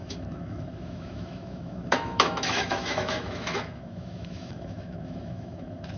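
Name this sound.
oven rack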